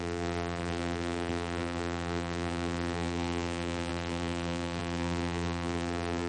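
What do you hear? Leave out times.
Single-cylinder diesel engine running steadily, driving a rice milling machine as milled rice streams out; a low, slowly pulsing drone.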